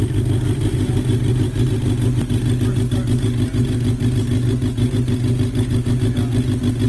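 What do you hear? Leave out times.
1994 Suzuki GSX-R 750's inline-four engine running on newly fitted ignition coils. It idles steadily.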